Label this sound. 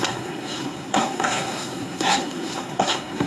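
spatula stirring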